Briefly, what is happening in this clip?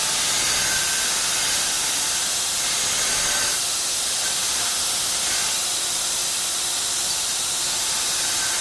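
Belt grinder running with a steel knife blade pressed against its abrasive belt: a loud, steady grinding hiss of metal being ground.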